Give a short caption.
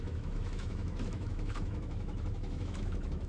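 Outrigger fishing boat's motor running steadily under way, with water rushing and splashing along the hull and outrigger floats.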